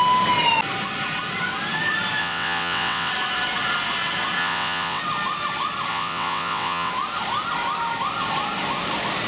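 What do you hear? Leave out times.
An emergency-vehicle siren.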